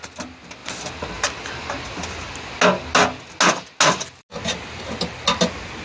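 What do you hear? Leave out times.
Stones being set and dropped one by one into a square galvanised metal tin lined with a foil tray: a series of irregular sharp knocks and clinks of stone on metal, some much louder than others.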